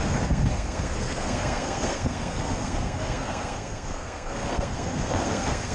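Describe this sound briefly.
Wind buffeting the microphone over the rushing scrape of a snowboard sliding on snow, swelling louder in stretches, with a few brief knocks.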